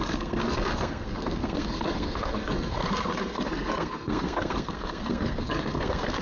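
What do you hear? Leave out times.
Trail-riding noise from a Cube Stereo Hybrid 140 TM electric mountain bike: tyres running over dirt and rock, with the frame and parts rattling and knocking over bumps, and wind buffeting the microphone.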